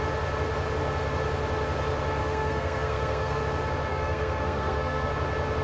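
Idling GE diesel-electric locomotive standing still: a steady low engine rumble with a constant whine of several high steady tones over it.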